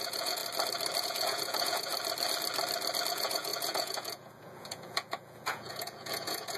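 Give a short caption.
Singer 40K hand-crank child's chain-stitch sewing machine being cranked through fabric.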